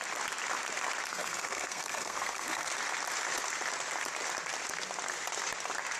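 Audience applauding, a dense clapping that dies away near the end.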